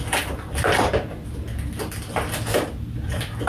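Fingers picking at and tearing open the perforated cardboard door of a chocolate advent calendar: a few short, faint scrapes and tears, the loudest about half a second in and near the end.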